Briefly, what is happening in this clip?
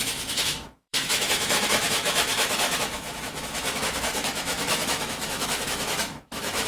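A paintbrush scrubbing green paint onto a stretched canvas, a steady scratchy rubbing in long runs with a few brief pauses between strokes.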